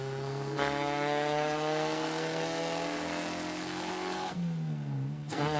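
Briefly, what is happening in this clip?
8th-generation Honda Civic Si's four-cylinder engine heard from inside the cabin, accelerating hard through the gears.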